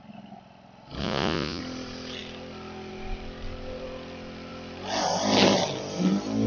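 Honda curved-shaft lawn whipper's small four-stroke engine starting up about a second in and running steadily, then revving up about five seconds in.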